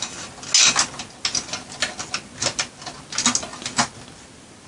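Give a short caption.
Irregular clicks, taps and rustles of cables being handled, pushed into place and clipped inside a metal server chassis.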